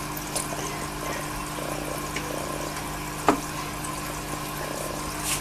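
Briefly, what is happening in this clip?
Small aquarium air pump humming steadily at a low level, with faint water sounds in the tank as a hand moves in the water.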